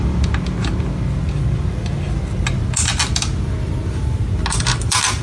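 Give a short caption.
Scattered light metallic clicks of bolts and parts being handled.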